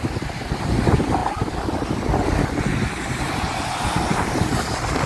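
Wind buffeting the microphone in irregular gusts over the wash of small waves breaking on a sandy shore.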